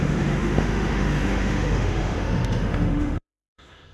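A vehicle's engine running steadily with a low hum. It cuts off abruptly about three seconds in, giving way to faint background sound.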